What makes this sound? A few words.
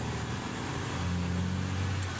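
truck engine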